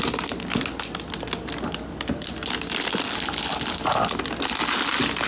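Clear plastic wrapping crinkling and rustling in irregular bursts as the bagged chain strap inside a purse is handled.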